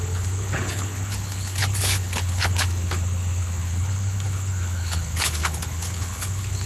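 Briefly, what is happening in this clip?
Steady high chirring of insects over a low steady engine hum.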